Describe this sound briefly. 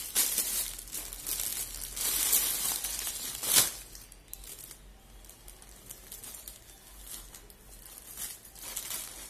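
Plastic packaging crinkling and rustling in irregular bursts as a courier mailer and the clear plastic wrap of a garment are handled and pulled open.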